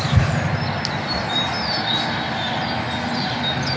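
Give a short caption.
Small birds chirping in short high notes over a steady low rumble of distant traffic.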